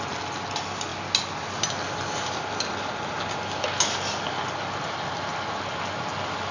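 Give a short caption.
Soy-sauce braising liquid simmering in a stainless pan on an induction cooktop: a low steady sizzle, with a few light clicks of chopsticks and ladle against the pan as the chicken is lifted out.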